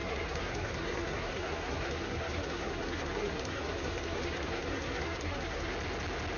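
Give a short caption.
Large multi-cylinder diesel engine running steadily with its valve covers off, the rocker arms and valve springs working in the open. A loud, even, fast firing beat that holds constant.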